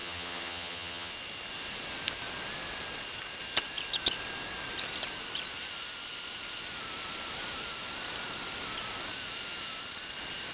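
MakerBot Replicator 2 3D printer running mid-print: a thin machine whine that wavers and drifts slightly in pitch as the carriage moves, over a steady high hiss, with a few short clicks about three and a half seconds in.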